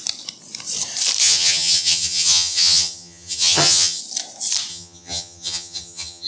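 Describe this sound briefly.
Long knife cutting through lemon bars' shortbread crust on parchment paper: scratchy scraping and crackling of the blade through the crust, with parchment rustling and a scatter of sharp clicks.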